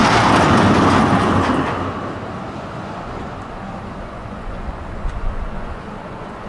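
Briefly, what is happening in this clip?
Tram running past on the rails.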